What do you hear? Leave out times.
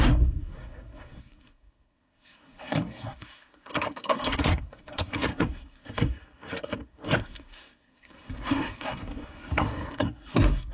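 Getting into a 2001 Citroën Berlingo: scuffs and knocks.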